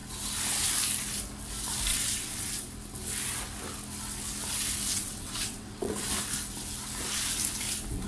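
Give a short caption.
Hands kneading an oily bulgur-and-mince çiğ köfte mixture against a dimpled stainless steel tray.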